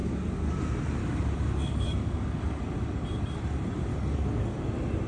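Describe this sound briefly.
Street traffic running steadily.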